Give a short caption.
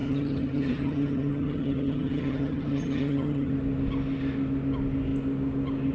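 A steady, low mechanical drone that holds one pitch without rising or falling.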